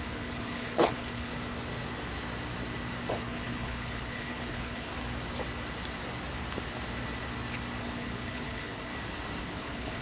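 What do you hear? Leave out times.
A steady, high-pitched chorus of insects.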